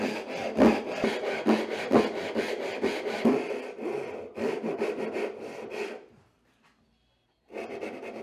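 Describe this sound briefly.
Backsaw cutting dovetail tails into an alder board.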